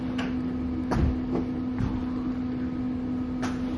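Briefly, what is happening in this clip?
Steady hum of a running appliance, with a few scattered clicks and knocks over it.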